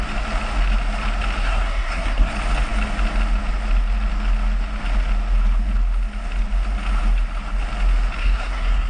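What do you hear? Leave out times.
Loud wind buffeting the microphone of a camera on a moving car, over the car's engine and road noise.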